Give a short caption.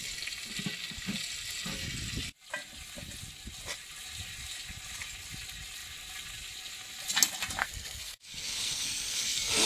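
Stuffed eggplant halves sizzling in oil on a wide steel pan over a wood fire, a steady hiss heard in several short cuts.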